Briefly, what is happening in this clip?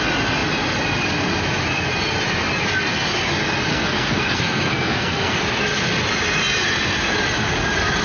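Double-stack container freight train rolling past: a steady rumble and clatter of well-car wheels on the rails, with a thin wheel squeal wavering up and down over it.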